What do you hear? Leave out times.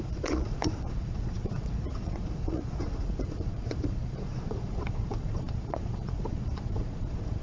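A wooden stick stirring plaster of Paris in a cut-off plastic jug: soft scraping and small clicks against the plastic.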